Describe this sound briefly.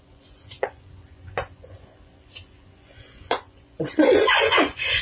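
Tarot cards being handled.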